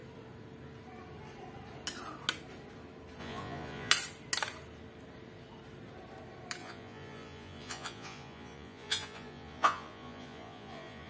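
A spoon clinking and tapping against a bowl as egg mixture with sliced onion and green chilli is scooped out and spread on rolled dough: about ten sharp, irregular clicks, a few in quick pairs, over a faint steady hum.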